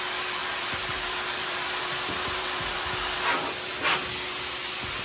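Steady rushing noise with a thin hum, like a blower running, and three short hissing swishes in the second half; the last, near the end, is about half a second long and the loudest.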